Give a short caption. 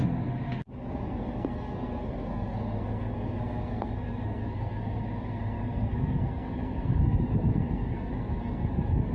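Truck-mounted crane's engine running steadily.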